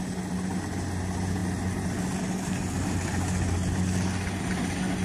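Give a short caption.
Kubota DC-70 Plus rice combine harvester running steadily as it harvests, a loud, continuous engine and machinery drone with a low hum that pulses slightly.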